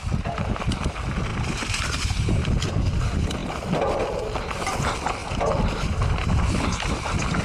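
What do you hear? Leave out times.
Cube Stereo 150 full-suspension mountain bike riding down a rocky dirt singletrack: tyres crunching over stones and roots and the bike rattling and clattering with every bump, over a steady rumble of wind on the microphone.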